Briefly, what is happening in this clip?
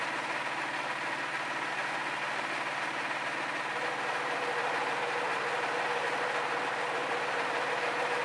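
Small flat-die pellet mill and its drive running steadily under load as ground spruce and hemlock bark is hand-fed into its hopper and pressed into pellets, a dense even machine drone.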